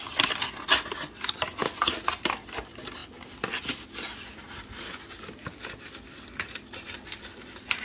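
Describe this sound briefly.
Hands working a plastic toy out of its cardboard box insert: rustling, scraping and many small clicks and knocks of cardboard and plastic.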